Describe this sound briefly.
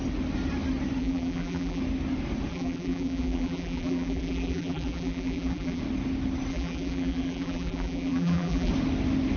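WDM3D diesel locomotive, an ALCO-type 16-cylinder diesel, pulling a staff car and a track recording car slowly past into the station.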